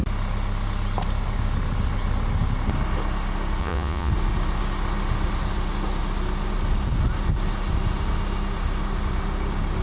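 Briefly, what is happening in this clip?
Heavy diesel engine of a large mobile crane running steadily during a lift, a low, even drone.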